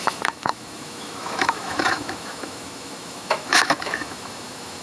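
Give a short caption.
A few short, sharp handling clicks and knocks at close range.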